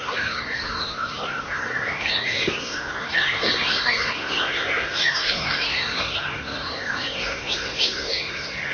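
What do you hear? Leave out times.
Several caged white-rumped shamas singing at once, their varied whistles, trills and rapid chattering phrases overlapping without a break.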